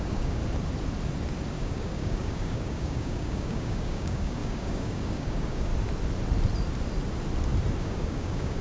Unusual calm day in the forrest near WCS research station, almost no wind.
"Karukinka is a private park, austral and remote, located on a peninsula of Tierra del Fuego, at the southern tip of Chile. Is difficult to access, but its almost infinite 300,000 hectares are open to those who wish to venture between their ancient lenga beech forests, its always snowy mountains and lush wetlands with native flora and fauna."